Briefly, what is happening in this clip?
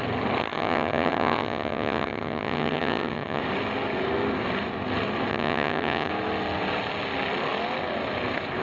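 Several demolition derby cars' engines revving hard, their pitches rising and falling over one another, with a few dull hits as the cars ram each other.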